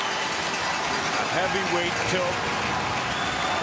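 Hockey arena crowd cheering and applauding in a steady din, with scattered voices shouting through it.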